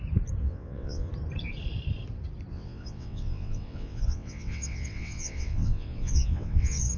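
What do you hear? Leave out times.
Birds chirping and calling, with many short high chirps.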